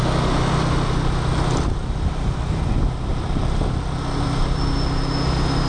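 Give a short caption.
Motorbike engine running and wind rumbling on the microphone while riding in street traffic.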